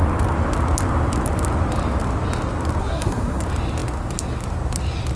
Brussel, België - raindrops
This is the sounds of raindrops falling out of a rainpipe.
België - Belgique - Belgien, European Union, 25 March 2013